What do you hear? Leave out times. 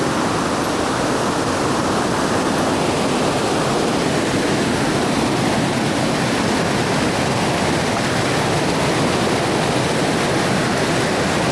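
Rushing water of a rocky brook and its falls, a steady noise that grows slowly louder.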